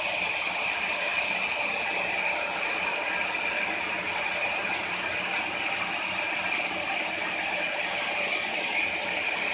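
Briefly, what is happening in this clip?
Horizontal band sawmill running and cutting through a live-edge suar wood log: a steady, loud mechanical din with steady high tones from the blade.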